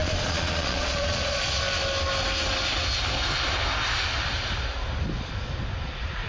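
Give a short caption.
Boeing 787-8 Dreamliner's jet engines at takeoff power during its takeoff roll. The sound grows steadily louder to a peak as the jet passes, with a whining engine tone that falls slowly in pitch as it goes by, over a constant low rumble.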